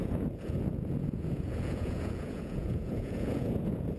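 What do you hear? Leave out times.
Wind rushing over the microphone of a skier's action camera during a fast downhill run, a steady low rumble, with the hiss of skis scraping over groomed snow swelling now and then.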